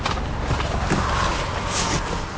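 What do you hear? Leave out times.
Footsteps on a sidewalk over a steady low street rumble.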